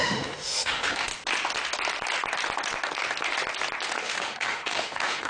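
A small group of people applauding, a dense run of hand claps starting about half a second in. Near the end a steady tone of several held pitches starts.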